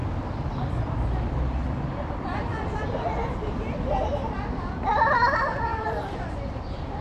berlin: friedelstraße - the city, the country & me: street ambience
street ambience, late afternoon
the city, the country & me: june 3, 2010